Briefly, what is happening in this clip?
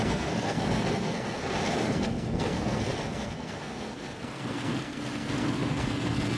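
Hurricane wind and heavy driving rain, a constant loud rush of wind and rain heard from a moving vehicle, with a faint steady hum that comes and goes.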